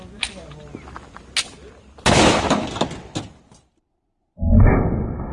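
A few sharp clicks as a Taurus G2C 9mm pistol is loaded, then a single loud pistol shot about two seconds in that trails off over about a second. Near the end, after a short silence, a low drawn-out rumble with a steady whine follows, from slowed-down slow-motion footage.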